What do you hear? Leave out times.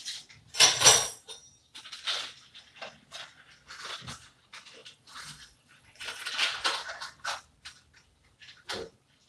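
Irregular rustling, clinking and handling noises from hands working food on a sheet pan.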